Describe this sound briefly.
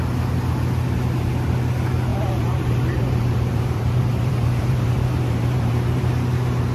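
Mercury outboard motor running steadily at cruising speed, a constant drone, over the rush of the boat's wake and wind.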